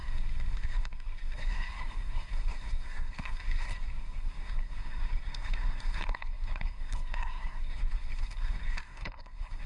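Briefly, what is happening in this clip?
Mountain bike ridden down a rough trail, with wind buffeting the microphone: a constant low rumble broken by frequent sharp rattles and clacks as the bike hits bumps.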